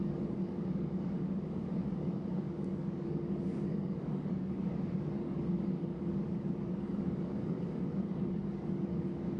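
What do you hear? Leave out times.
Steady cabin noise inside an Airbus A320-214 taxiing on the ramp, its CFM56-5B engines running at idle: a low, even hum with a steady droning tone over it.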